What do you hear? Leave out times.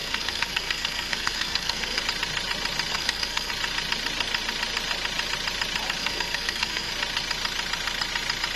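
Toyota 1GD four-cylinder turbo-diesel engine running at idle with a steady, fast, even diesel clatter.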